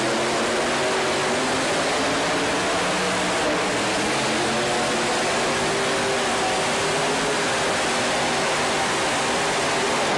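Multi-engine modified pulling tractor at full throttle hauling a weight-transfer sled, a loud, dense engine roar whose pitch climbs steadily as it goes down the track.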